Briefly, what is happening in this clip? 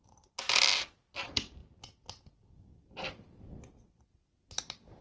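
Plastic LEGO bricks clicking and clattering as they are handled and pressed together.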